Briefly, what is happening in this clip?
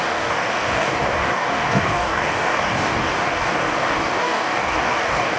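Steady engine and machinery noise, like a heavy truck idling, with a few faint ticks now and then.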